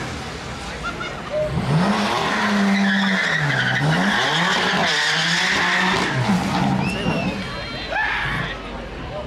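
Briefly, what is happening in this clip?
Drag-strip burnout.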